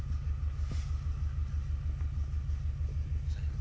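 Subaru Forester's engine idling, heard inside the cabin as a steady, evenly pulsing low rumble.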